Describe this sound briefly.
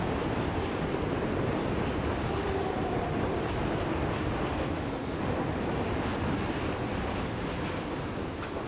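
R62A subway train pulling into an elevated station, its wheels running and clattering on the rails with faint squeals, slowing as it comes to a stop.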